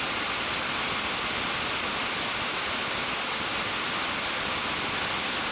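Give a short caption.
Small jet engine running steadily at high power: a loud, even rushing blast of exhaust noise that holds the same level throughout.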